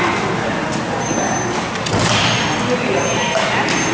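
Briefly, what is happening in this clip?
Indistinct voices in a large hall.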